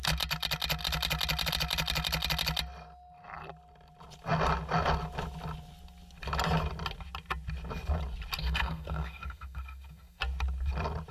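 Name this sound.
paintball marker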